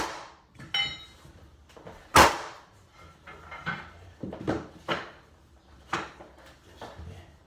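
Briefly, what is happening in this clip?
Hardwood floor boards being handled and knocked into place: a string of sharp, irregular wooden knocks and clacks.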